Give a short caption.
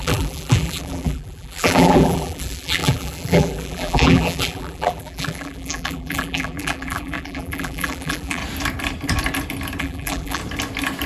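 A few knocks and clunks as the hose is taken off a hydraulic cylinder held in a bench vise and the cylinder is handled.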